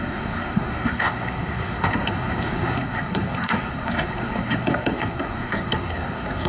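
Scattered clicks and knocks of hardware being handled: the Wavlink AX3000 outdoor access point and its metal clamp tapping and clicking against a metal antenna pole as the unit is fitted. The sharpest click comes just before three and a half seconds in.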